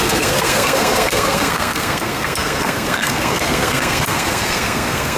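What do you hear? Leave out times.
Brash ice in seawater: a steady wash of water with many small clicks and crackles from the floating ice fragments.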